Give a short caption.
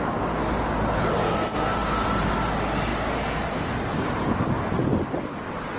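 Heavy road traffic passing close by on a busy roundabout, with wind on the microphone.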